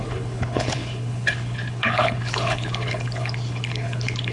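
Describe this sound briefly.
A spoon stirring penne through thick meat-and-carrot sauce in a heavy pan: wet squelching with scattered scrapes and knocks against the pan, over a steady low hum.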